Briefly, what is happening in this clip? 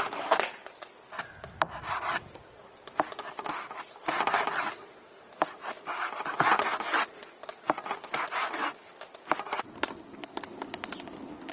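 A wavy-edged dough cutter scraping through floured dough onto a wooden board, in repeated short strokes.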